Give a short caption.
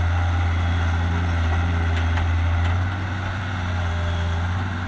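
Hitachi EX160 excavator's diesel engine running with a steady low drone, its sound dipping briefly a few times as it digs and swings. Stretches of fast, regular ticks run over the drone.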